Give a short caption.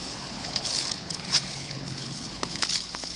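Dry cat kibble shaken out of a plastic bag onto a sheet of paper, with scattered sharp clicks and patters as pieces land.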